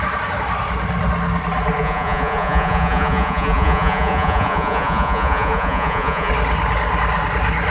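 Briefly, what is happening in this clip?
Fishing boat's engine running steadily with a low rumble, heard on board in a rough sea.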